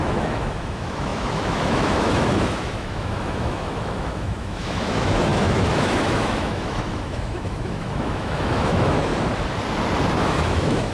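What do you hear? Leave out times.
Small ocean waves breaking and washing up on a sandy beach.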